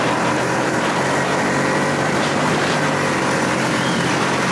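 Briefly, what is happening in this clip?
Off-road dirt bike engine running hard, its pitch shifting up and down a few times as the throttle and gears change.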